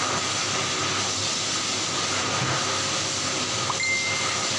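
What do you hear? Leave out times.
An air blower running steadily.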